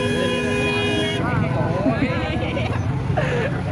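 A vehicle horn sounds one steady multi-tone blast for about the first second and a half, then stops, leaving a crowd chattering and laughing.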